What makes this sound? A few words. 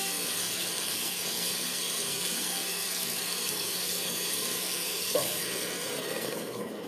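stirring pot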